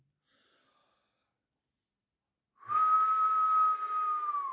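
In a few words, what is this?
whistling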